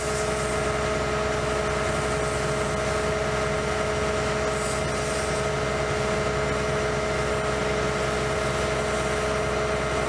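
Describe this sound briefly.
Bucket truck's Cummins ISC diesel engine running steadily, with a constant whine above it, while the hydraulic aerial boom is being operated.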